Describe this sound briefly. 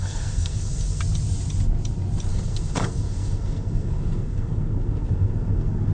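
Honda Odyssey Hybrid minivan driving, heard from inside the cabin: a steady low road and tyre rumble.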